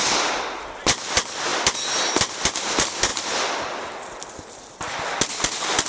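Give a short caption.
Handgun fire on a practical shooting course: quick strings of loud shots, often in close pairs, each ringing with echo.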